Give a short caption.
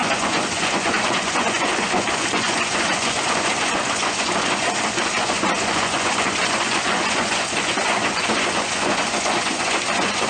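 Heavy rain from a thunderstorm pouring steadily, a dense, loud hiss of drops with many small pattering impacts.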